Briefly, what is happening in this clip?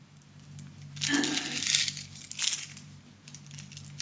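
Plastic film wrapper of an onigiri (rice ball) crinkling and tearing as it is pulled open by hand, in several short rustling bursts.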